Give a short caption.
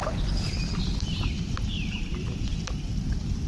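Lake water splashing and sloshing as a rainbow trout is lowered by hand into the shallows and released.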